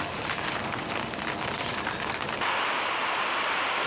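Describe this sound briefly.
Light rain spattering, a dense crackle of drops with some rustling.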